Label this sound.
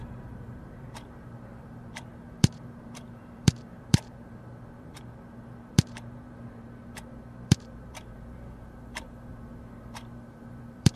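clock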